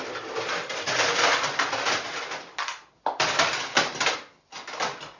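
Hurried rustling and clattering in three spells, broken by short gaps: cloth and plastic objects handled in a rush beside a bed.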